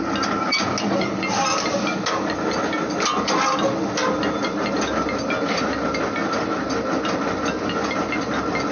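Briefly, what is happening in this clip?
Workshop machinery running steadily: a continuous mechanical noise with a steady whine and a lower hum, and scattered sharp clicks and knocks.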